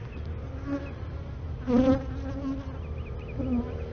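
Honey bee workers buzzing as they fly close past the microphone in several brief passes, the loudest about two seconds in.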